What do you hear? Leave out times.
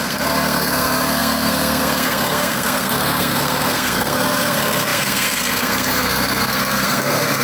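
Small engine of a radio-controlled model truck running, its pitch rising and falling as the truck moves, while it tows another model truck that has run out of fuel.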